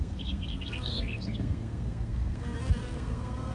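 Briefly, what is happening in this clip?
A bee buzzing as it flies among purple sage flowers.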